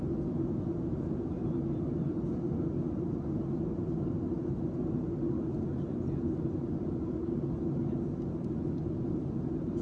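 Steady cabin noise inside a Boeing 737-700 on approach: the CFM56-7B engines and the airflow over the fuselage make a constant low drone that does not change.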